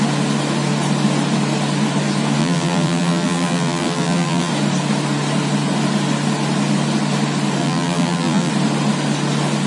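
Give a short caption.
Steady low mechanical hum with a faint higher tone above it.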